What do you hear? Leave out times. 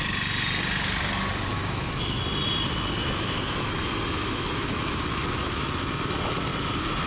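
Motorcycle engine running steadily while riding through traffic, with road and wind noise heard from the rider's seat.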